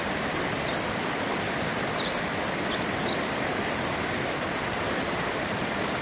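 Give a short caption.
Steady rush of whitewater from a rocky mountain creek and waterfall.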